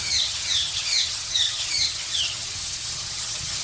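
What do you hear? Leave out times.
Sliced onions sizzling in a tablespoon of oil in a non-stick kadhai while a spatula stirs them, frying until translucent.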